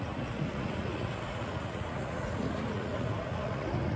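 O gauge model freight train running past on its track, a steady rumble of the wheels on the rails.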